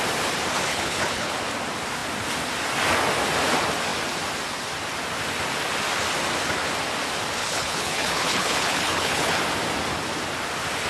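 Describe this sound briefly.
Atlantic surf breaking on the shore.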